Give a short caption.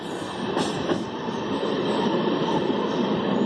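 Passenger train running along the line: a steady rumble of wheels on rail.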